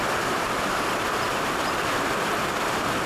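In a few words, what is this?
river rapids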